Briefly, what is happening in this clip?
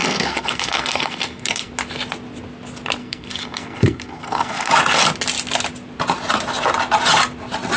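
Small cardboard surprise box being opened by hand.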